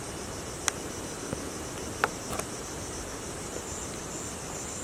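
A steady chorus of insects, a high pulsing trill, with three short sharp clicks about one, two and two and a half seconds in.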